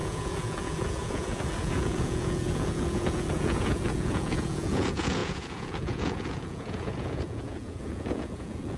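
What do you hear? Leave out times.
Open side-by-side UTV (Polaris RZR) on the move: engine and road noise under heavy wind buffeting on the microphone.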